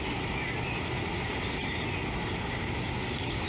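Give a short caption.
Outdoor ambience of birds giving short, scattered chirps over a steady hiss.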